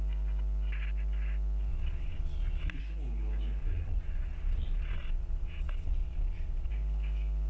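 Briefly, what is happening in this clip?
Loud, steady electrical hum with a buzzy stack of overtones that never changes, with faint rustling and handling sounds over it.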